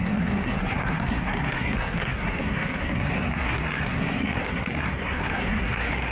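Rainy city street ambience: a steady low rumble of traffic with the hiss of rain and wet roads.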